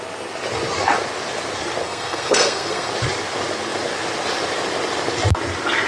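Yogurt-marinated chicken going into a pan of frying masala: a steady sizzle, with a few sharp knocks of a utensil against the pan.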